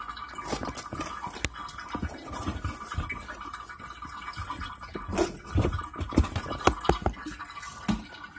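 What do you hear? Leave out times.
A rubber toilet flapper being worked off the flush valve inside a toilet tank.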